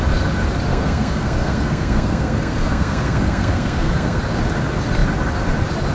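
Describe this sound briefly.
Steady low rumble of city street noise with a faint steady high hum above it.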